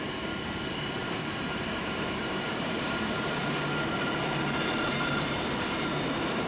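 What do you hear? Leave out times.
Alstom Citadis low-floor electric trams running by. The first one approaches and passes.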